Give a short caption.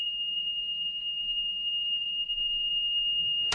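A 3 kHz test tone from a calibration cassette playing on a Sharp GF-6060 radio cassette deck: one steady high-pitched tone with little audible wow or flutter.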